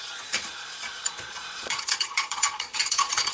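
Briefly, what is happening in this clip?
K'nex ball machine running: plastic balls clattering and clicking along its tracks and lifts, with a faint steady motor hum underneath. The rattling comes in dense spells.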